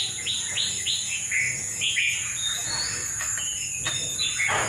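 Short squirts and sputters of 3M polishing compound squeezed in dabs from a plastic squeeze bottle onto a foam polishing pad, several quick ones in the first second and a half and a few more later. A steady high insect drone runs underneath.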